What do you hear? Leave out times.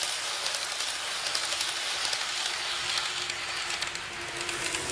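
KATO N-scale E233 series 3000 model train running on the layout track: a continuous fine rattle of its small wheels over the rails, with a faint wavering hum underneath.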